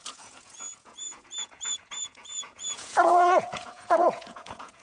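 Coonhounds barking treed at a den tree: two loud barks about three and four seconds in. Before them, a quick series of short high chirps repeats about three times a second.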